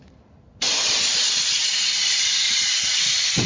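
Loud, steady hiss of escaping compressed air from a bottom-dump trailer's gate air system. It starts abruptly about half a second in and drops away just before the end.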